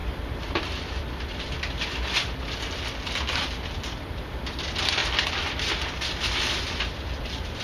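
Wax paper crinkling and rustling as a fresh sheet is handled and cut, in an irregular run of crackles that grows louder in the second half, over a steady low hum.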